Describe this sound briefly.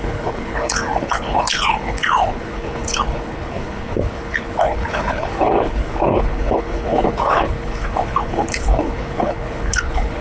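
Close-up crunching and chewing of refrozen blended ice: a long run of sharp, irregular crunches, coming in clusters with short pauses between bites.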